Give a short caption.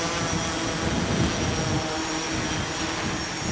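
Electric octocopter's propellers and motors buzzing in flight under the load of a hanging bottle. The pitch of the hum wavers up and down as the rotor speeds adjust, over a steady high motor whine.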